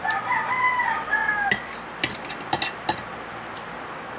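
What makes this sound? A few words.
rooster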